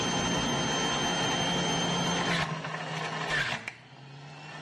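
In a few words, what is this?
juicer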